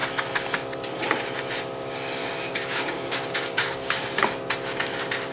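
Hands pressing and patting dry breadcrumbs onto an egg-washed meat cutlet on a plate, making light crackly rustles and many small irregular clicks, over a steady hum.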